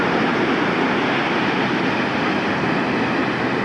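Steady wash of ocean surf on a beach, an even noise without distinct waves breaking.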